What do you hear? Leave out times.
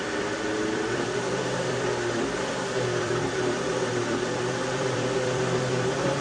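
Oster 1400 W blender motor running, blending a thick cassava cake batter.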